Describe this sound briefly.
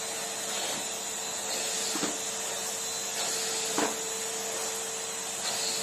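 Numatic Henry cylinder vacuum cleaner running steadily, a constant hum over the rush of suction as its wand is pushed over carpet, with a few short knocks scattered through.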